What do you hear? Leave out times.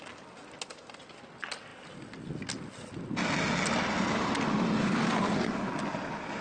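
Roller skis skating on asphalt with the sharp clicks of carbide pole tips striking the tarmac.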